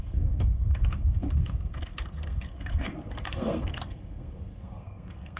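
Irregular light clicks and taps of metal parts and tools being handled during assembly. They are dense for the first four seconds or so, then thin out.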